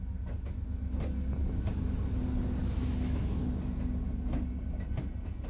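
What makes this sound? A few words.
train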